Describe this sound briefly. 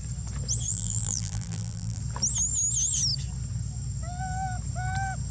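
Baby long-tailed macaque giving repeated high-pitched, arching screams, the calls of an infant left alone and calling for its mother, with softer, lower calls between them. A steady high insect drone runs underneath.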